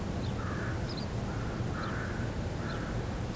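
Birds calling: four harsh, noisy calls in the middle, with short high chirps repeating about once a second.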